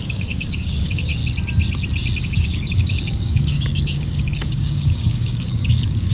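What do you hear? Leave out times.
Rapid, high-pitched chirping trills repeating in quick runs over a steady low hum.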